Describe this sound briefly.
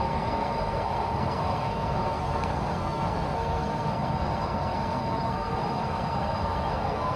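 Sound-equipped HO scale model diesel locomotive playing its engine sound through its small speaker: a steady running note with a whine over a hiss.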